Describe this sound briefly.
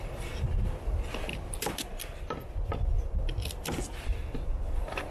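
Taxus Wisdom fixed-blade bushcraft knife carving wood: irregular scraping cuts and sharp snicks as the blade bites in and slices off thin shavings.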